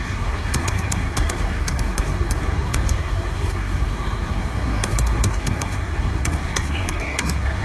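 Laptop keyboard keys clicking in quick, irregular runs as a login password is typed, over a steady low background rumble. A bird chirps briefly near the start and twice near the end.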